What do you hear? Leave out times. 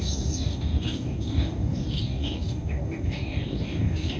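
Small birds chirping and calling in short, scattered notes over a steady low rumble.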